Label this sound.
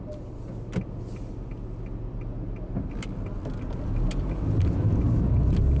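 car engine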